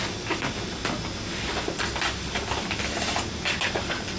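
Paper rustling and handling, with scattered soft crinkles and small clicks, as photographs and documents are sorted through by hand.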